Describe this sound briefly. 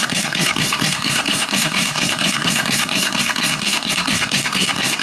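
Homemade steam engine with a copper-pipe cylinder and valve timing mechanism running at a steady, rapid rate, its valve and piston clicking sharply with every stroke in an even rhythm.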